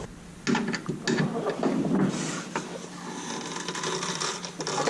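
Scattered metallic clicks and knocks, with some scraping, as a screwdriver pries at the rubber dogbone (engine torque) mount to work a stiff insert into it.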